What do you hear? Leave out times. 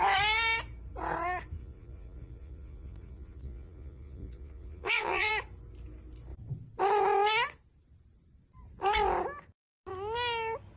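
Domestic cats and kittens meowing in a run of short clips. Each meow is a separate pitched call that rises and falls.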